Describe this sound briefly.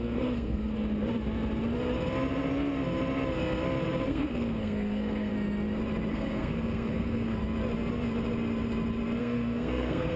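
Suzuki S1600 rally car's 1.6-litre engine running hard at high revs, heard from inside the cabin, its pitch dipping briefly and climbing again a few times as the car is driven flat out through a special stage.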